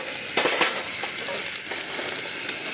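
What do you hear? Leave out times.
Dry-aged entrecôte steak sizzling on a hot stainless-steel grill grate, a steady hiss with a few short crackles.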